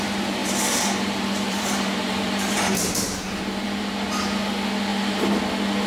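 Car doors of a 2012 SMW traction elevator sliding shut, ending in a thump about two and a half seconds in, over a steady hum in the car. Near the end a wavering mechanical tone sets in as the elevator starts to move.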